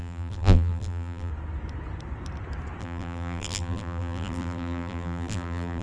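Car engine running, heard from inside the car as a steady low rumble. A single loud thump comes about a second in, and a few light clicks and rattles a little past halfway.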